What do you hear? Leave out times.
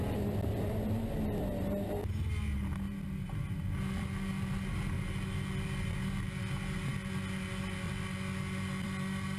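Mazda Miata race car's four-cylinder engine running hard at speed, with wind and road noise from the onboard camera.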